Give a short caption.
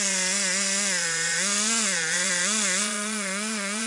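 Petrol chainsaw in a chainsaw mill running at high speed while ripping lengthwise through a log.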